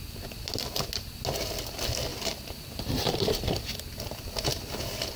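Underwear packages in plastic wrap and cardboard boxes being handled and moved: crinkling and light taps and knocks, starting about half a second in.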